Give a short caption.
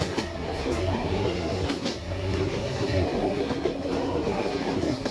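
Passenger train carriage rolling at steady speed, a constant rumble of wheels on rails with faint clicks over the rail joints.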